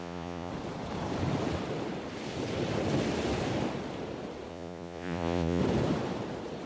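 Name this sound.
ocean waves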